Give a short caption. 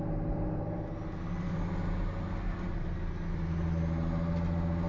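Tractor diesel engine running steadily under load, its engine note dropping and picking up a few times.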